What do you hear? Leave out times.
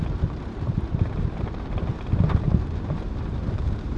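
Rain falling on a moving car's roof and windshield, with a few sharper knocks.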